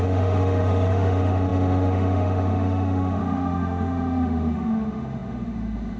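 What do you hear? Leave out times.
Lamborghini Urus Performante's twin-turbo 4.0-litre V8 idling through its exhaust at a raised, steady cold-start idle.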